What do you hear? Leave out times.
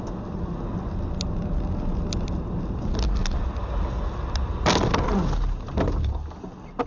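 Road and engine noise from a car dashcam.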